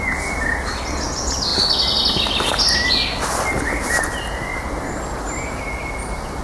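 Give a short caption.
Woodland ambience: birds calling with short chirps, some high and some lower, over a steady background hiss, with a few faint ticks.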